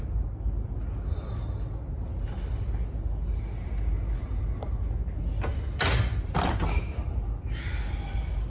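Two sharp knocks a little past halfway, about half a second apart, the first much louder, over a steady low rumble.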